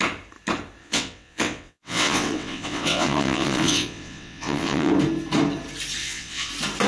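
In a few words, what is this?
knife chopping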